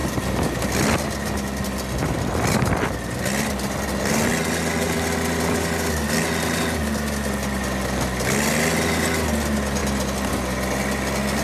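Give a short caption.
Diesel engine of a 26 hp Ford riding lawn mower running while driving.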